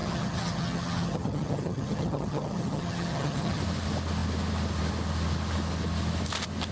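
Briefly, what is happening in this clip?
A small boat's outboard motor running steadily while underway, with a low, even hum.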